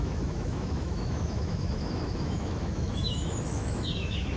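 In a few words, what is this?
songbird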